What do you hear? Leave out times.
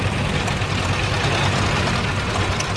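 Vintage farm tractor engines running slowly in a steady low drone, the tractors creeping forward at low throttle in a slow race.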